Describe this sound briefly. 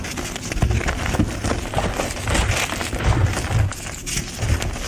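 Dry, crumbly powdery chunks being crushed and crumbled by hand, with continuous crunching and crackling, dull thuds as the hands press down, and dusty powder shifting.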